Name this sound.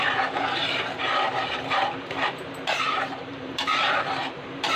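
spatula stirring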